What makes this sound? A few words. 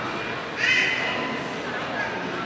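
child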